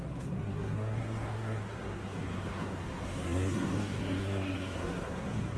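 Street traffic: a motor vehicle's engine running close by, a steady low hum that swells briefly about three and a half seconds in.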